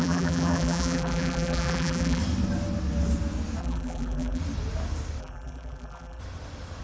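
City street traffic: a motor vehicle's low engine rumble close by, which fades away about four and a half seconds in.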